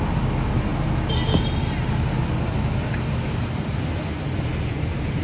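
Outdoor ambience: a steady low rumble with faint, short, high chirps about once a second and one brief higher note about a second in.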